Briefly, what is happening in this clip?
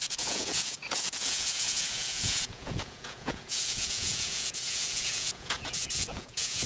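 Compressed-air paint spray gun hissing as it sprays paint, in long stretches broken by many brief gaps.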